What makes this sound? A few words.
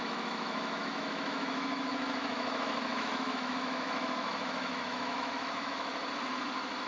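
motorcycle engine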